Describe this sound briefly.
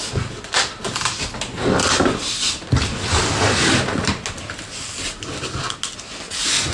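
Cardboard monitor box and its foam packing being handled: a run of scrapes, rustles and knocks.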